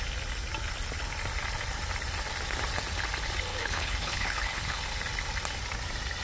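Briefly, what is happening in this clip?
Night-time crickets chirring steadily in a high, even band.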